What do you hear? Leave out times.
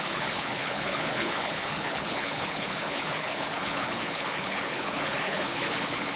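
Liquid pouring steadily in many thin streams from the outlet taps of a plate-and-frame filter press into a collecting trough, with a steady low hum from the pump running underneath.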